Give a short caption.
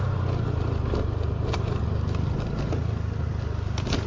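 A TVS Ntorq scooter's engine running as it rides at speed down a bumpy dirt track, under heavy wind rumble on the microphone.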